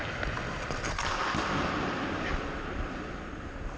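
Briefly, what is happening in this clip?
Ice-hockey skate blades gliding and scraping on rink ice in a steady hiss, rising and falling with the strides, with scattered sharp clicks and knocks.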